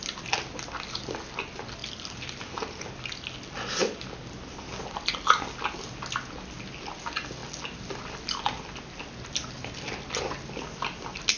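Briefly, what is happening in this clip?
Close-miked eating of a fried chicken wing smothered in chili sambal: wet chewing, lip-smacking and sucking meat off the bone, in a dense run of irregular smacks and clicks.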